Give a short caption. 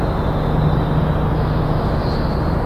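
Steady low background noise of a large shop space, even and without distinct knocks.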